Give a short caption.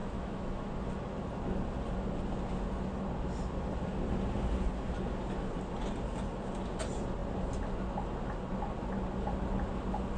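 Bus engine and road noise heard inside the cabin while cruising on the highway: a steady drone with a low hum.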